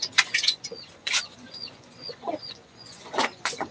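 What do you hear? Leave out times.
Chickens clucking.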